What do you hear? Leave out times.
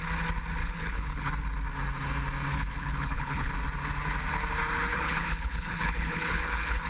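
Racing kart engine at speed, heard on board, its pitch rising and falling repeatedly as it accelerates and slows through the corners.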